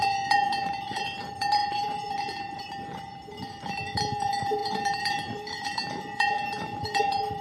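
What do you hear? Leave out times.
A metal cowbell on a grazing cow's collar rings steadily as the cow moves its head to crop grass, holding the same few bell tones.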